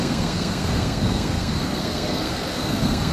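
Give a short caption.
Steady rushing of a fast river pouring over rapids and a low, wide waterfall: a dense, even wash of water noise, heaviest in the low rumble.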